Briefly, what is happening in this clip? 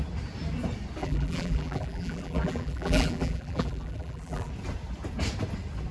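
Passenger train coach rolling along the track, heard from inside the car: a steady low rumble with irregular clicks and knocks from the wheels on the rails.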